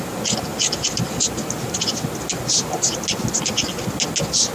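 A pen writing on paper: a run of short, faint strokes, several a second, as words are written out by hand.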